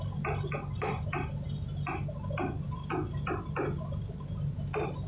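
Pen tip tapping and clicking on an interactive whiteboard screen while letters are written, a few light irregular clicks a second, over a steady low hum.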